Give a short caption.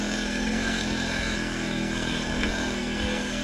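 ATV engine running on a rocky dirt trail.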